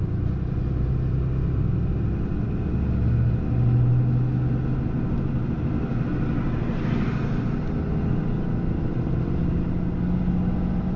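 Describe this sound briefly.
Pickup truck driving, heard from inside the cab: engine hum and tyre noise.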